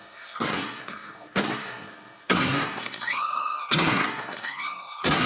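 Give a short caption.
Aerial fireworks going off.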